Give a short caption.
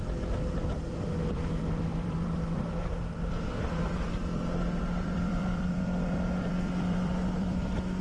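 Motor vehicle engine running at a steady pitch over constant low road and wind rumble.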